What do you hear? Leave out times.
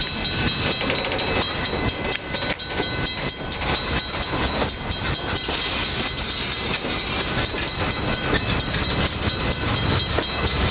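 Freight cars rolling slowly past during yard switching, their wheels clacking and rumbling over the rails, with steady high-pitched tones above the rumble.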